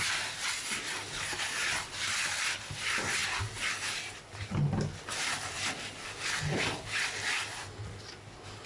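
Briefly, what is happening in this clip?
A cloth scrubbing a soaped kitchen surface by hand: runs of repeated rubbing strokes.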